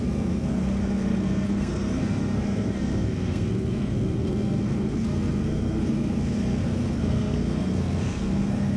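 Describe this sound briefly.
ATV engine running steadily under throttle, its pitch drifting up and down a little, with a few faint knocks along the way.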